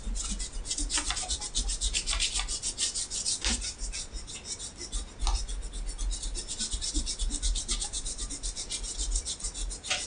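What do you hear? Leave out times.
PEL RubGum gum eraser rubbed in quick back-and-forth strokes over paper, dry-cleaning soiling off a test sheet. A few sharper taps break the steady scrubbing.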